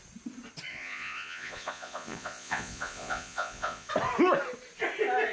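Young man laughing hard in a string of short bursts, getting louder near the end.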